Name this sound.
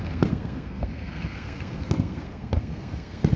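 fireworks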